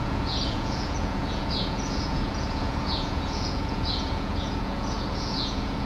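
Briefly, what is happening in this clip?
CSR SDA4 diesel-electric locomotive idling with a steady hum.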